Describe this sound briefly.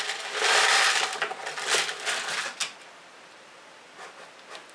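Thin plastic bottle being picked up and tipped.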